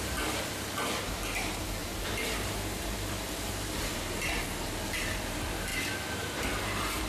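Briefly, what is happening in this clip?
Long beans and pumpkin stir-frying in a metal wok: a steady sizzle.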